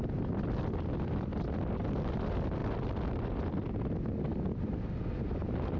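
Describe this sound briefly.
Wind rushing over a GoPro Hero 8's microphone while riding a Yamaha NMAX scooter: a steady low rumble with no clear engine note.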